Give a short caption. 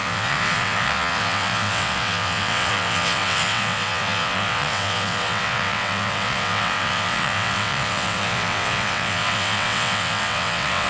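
Super Puma military helicopter's twin turboshaft engines running at ground idle with the rotor turning slowly: a steady low drone under a thin, high turbine whine.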